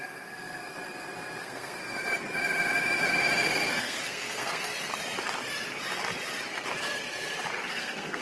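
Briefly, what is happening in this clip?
Axial SCX6 RC crawler's electric motor and gear train whining as it drives.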